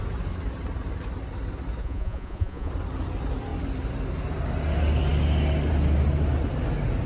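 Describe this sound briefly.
Hino 500 truck's diesel engine idling with a steady low rumble.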